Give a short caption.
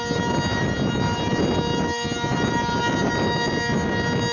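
Sentry 15V2T dual-tone outdoor warning siren sounding a steady note, with a heavy rumble of wind on the microphone underneath.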